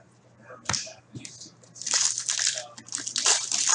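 Foil trading card pack being torn open and its wrapper crinkled, in two rustling bursts about two and three and a half seconds in. A sharp click comes about a second in.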